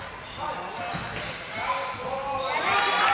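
Game sounds of an indoor basketball match: a ball bouncing and sneakers squeaking on the wooden court, mixed with players' shouts in an echoing hall, growing busier near the end.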